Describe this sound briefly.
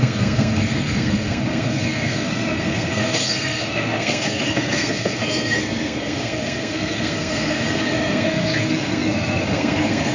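Double-stack intermodal freight train's loaded well cars rolling past, a steady rumble of steel wheels on rail. Thin, steady wheel squeal rides over it.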